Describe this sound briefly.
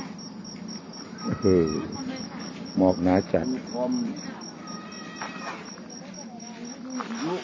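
A light box truck drives past on the road.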